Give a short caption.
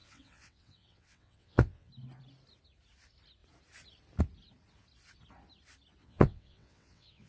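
Pickaxe striking hard-packed earth to dig out the foot of a wooden tent pole.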